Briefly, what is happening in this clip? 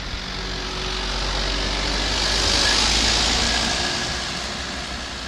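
A Volkswagen van passing close by and driving away.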